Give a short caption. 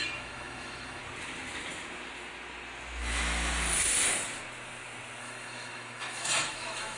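Thyssenkrupp hydraulic elevator riding up one floor, with a steady low hum from the pump motor through the ride.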